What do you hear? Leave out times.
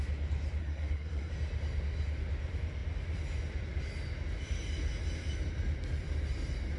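Diesel-hauled freight train passing.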